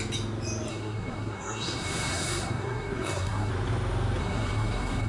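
A person eating close to the microphone: chewing, with a metal spoon clicking against the plate near the start and again near the end, over a steady low hum.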